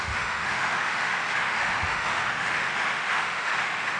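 Congregation applauding, a steady mass of clapping.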